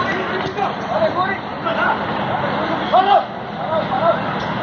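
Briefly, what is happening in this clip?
Players and spectators shouting short calls across an outdoor futsal court.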